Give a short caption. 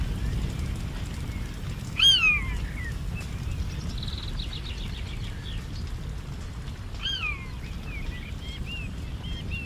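Birds calling in a forest.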